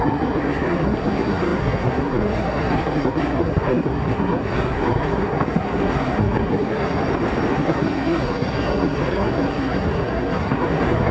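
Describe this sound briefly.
Passenger train's wheels running on the rails, heard from aboard one of its cars: a steady rumble and clatter.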